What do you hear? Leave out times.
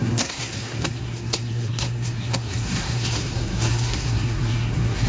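Machete chops and cracks on sugarcane stalks at irregular intervals, mixed with the rustle of dry cane leaves, over a steady low hum.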